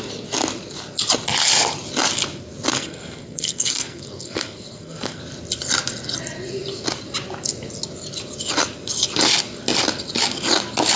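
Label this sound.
ice chewing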